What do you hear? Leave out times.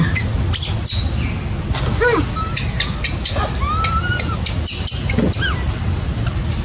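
High-pitched animal calls: scattered short chirps and squeaks with a few rising-and-falling whistled notes.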